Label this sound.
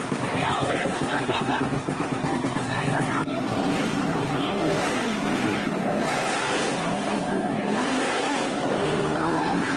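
motorcycle engine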